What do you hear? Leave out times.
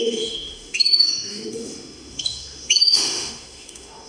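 Domestic canaries giving short, high chirping calls, a note or two at a time at irregular intervals.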